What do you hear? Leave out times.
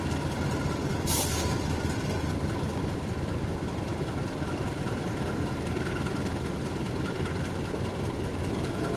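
Passenger train carriage rolling out of a station, running steadily with a low rumble.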